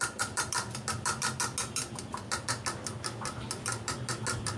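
A fork beating a raw egg in a ceramic bowl, clicking against the bowl's side in quick, even strokes, about seven a second.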